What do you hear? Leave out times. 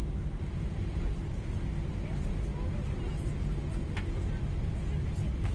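Airbus A320-214's CFM56 engines at taxi idle, heard from inside the cabin as a steady low rumble with a faint steady hum.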